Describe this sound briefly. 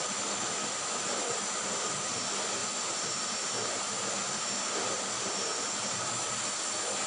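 A vacuum cleaner running steadily as its floor nozzle is pushed over a wooden floor: a constant high whine over a loud hiss.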